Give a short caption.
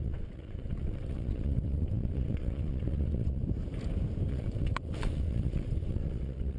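Wind buffeting the microphone of an action camera on a mountain bike descending fast on a dirt singletrack. There is a steady low rumble from the tyres and the rush of air, broken a few times by sharp knocks as the bike rattles over rough ground.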